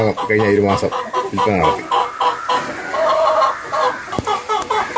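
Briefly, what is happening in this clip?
A man talking in a low voice in several phrases, with chickens clucking around him.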